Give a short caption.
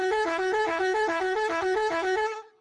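Two-tone horn sounding in two loud blasts.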